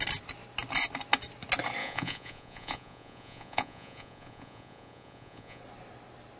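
Light clicks and rustles of a thin metal cutting die and card stock being handled and laid on a cutting mat, clustered in the first three seconds with one more click about a second later.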